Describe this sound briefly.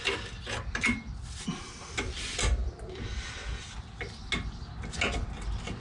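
Metal clinks, clicks and scrapes of a long screwdriver worked against a car's front brake caliper, levering a part into place. The clicks come irregularly.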